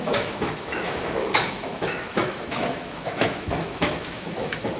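Irregular sharp clicks and knocks, about two to three a second, typical of wooden chess pieces being set down and chess clock buttons being pressed during blitz play. The loudest come about a second in and near the end.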